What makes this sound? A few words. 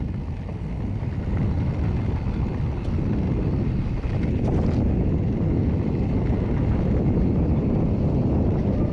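wind noise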